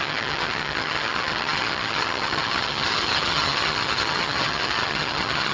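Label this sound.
rocket engine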